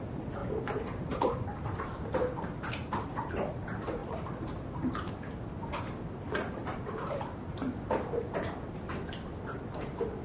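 Calm harbour water lapping gently against the hull of a moored fishing boat: irregular small splashes and clucks, a few a second.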